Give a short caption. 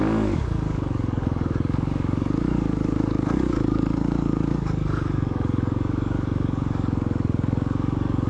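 Dirt bike engine revving hard and shifting through the gears, its pitch rising and falling again and again.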